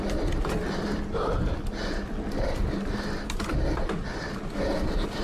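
A racer breathing hard and rhythmically, about one breath every half second, with a few sharp clicks and a steady low hum under it.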